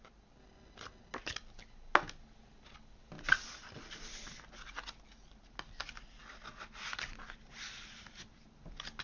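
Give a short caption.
Cardboard CD digipak and its paper booklet and insert handled by hand: pages and panels rustling as they are turned and unfolded, with scattered sharp taps and clicks of card against card and the table.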